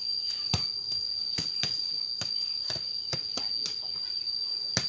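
A ball being kicked and juggled with bare feet, about ten short thuds at irregular spacing, a few of them sharper and louder. A steady high insect drone runs underneath.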